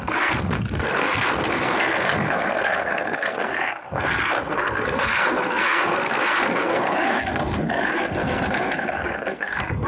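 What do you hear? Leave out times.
Wheels rolling over rough, cracked sidewalk pavement: a loud, continuous rumbling rattle with a few brief dips.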